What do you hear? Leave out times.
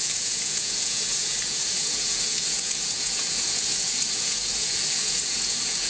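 Sliced onions frying in hot oil in an open pressure cooker: a steady sizzle.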